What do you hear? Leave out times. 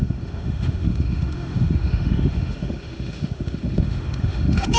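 Wind buffeting the microphone: an irregular, gusty low rumble.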